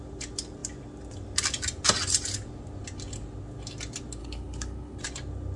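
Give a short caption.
Light scrapes and clicks of a utensil spreading buttercream frosting onto a layer cake.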